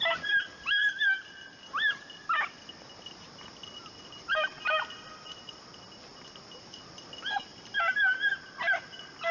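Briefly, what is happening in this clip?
Rabbit-hunting dogs barking while running a rabbit's trail: short, high barks in bunches of two to four with pauses between.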